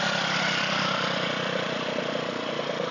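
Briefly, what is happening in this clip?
Honda Ruckus scooter's 49cc four-stroke single-cylinder engine running as it rides toward the listener, growing louder as it comes.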